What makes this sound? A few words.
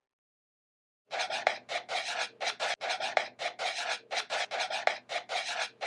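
marker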